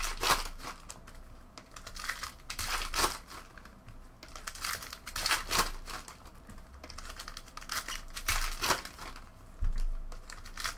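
Trading-card packs and cards being handled at a table: wrappers crinkling and cards rustling and snapping in short, irregular bursts.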